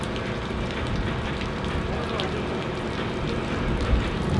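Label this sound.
birds, water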